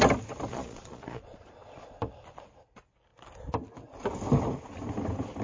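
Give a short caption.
Plastic wheeled trash cart rolled over dirt and pine straw.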